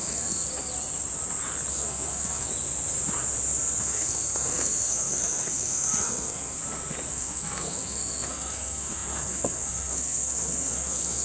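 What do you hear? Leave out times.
A steady, high-pitched chorus of cicadas droning in the forest, with faint footsteps on the path beneath it.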